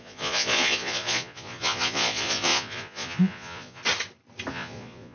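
Crinkly plastic sweet bag of Fini jelly sweets rustling and crackling as it is handled and opened, in quick irregular crackles that thin out near the end.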